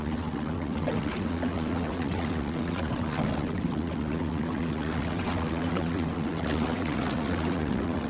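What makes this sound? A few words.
boat motor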